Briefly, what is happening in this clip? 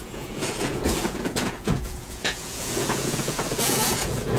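Handling noise from plastic top loaders and cards.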